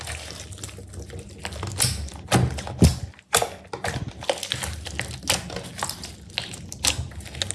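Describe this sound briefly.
Slime being squished, stretched and folded by hand, giving irregular sticky pops, clicks and thunks with short crinkly stretches.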